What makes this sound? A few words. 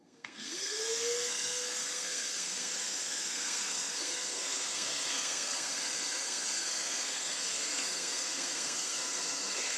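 vacuum cleaner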